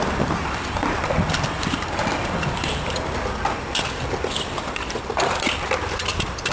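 Kick-scooter wheels rolling on skatepark concrete, with irregular clacks and knocks from the wheels and deck hitting ledges and joints; the knocks come thicker in the second half.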